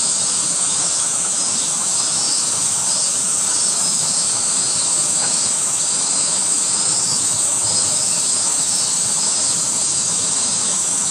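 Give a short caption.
A loud, steady chorus of summer cicadas.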